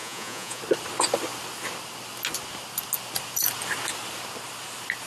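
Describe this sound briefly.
Handling noise from a Sena SPH10H headset unit and its Velcro tab being worked into a half helmet's padded fabric liner: scattered small rubs, scrapes and taps.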